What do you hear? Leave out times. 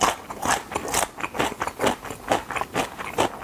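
Crunching and chewing of dry, uncooked instant-noodle pieces: a dense, irregular run of crisp bites and crackles.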